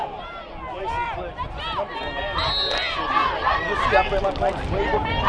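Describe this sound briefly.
Spectators shouting and cheering in high-pitched voices.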